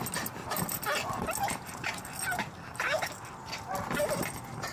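Yorkshire terrier giving short whiny yips while pawing and nosing an inflatable beach ball, with several sharp knocks as the ball and its paws hit.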